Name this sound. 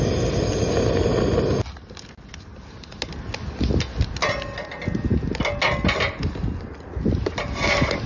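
campfire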